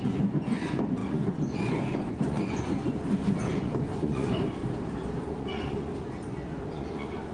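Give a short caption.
SMRT C151 metro train running, heard from inside the carriage by the doors: a steady rolling rumble of wheels on rail.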